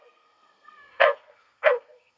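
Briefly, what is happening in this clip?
Twelve-week-old boerboel puppy barking.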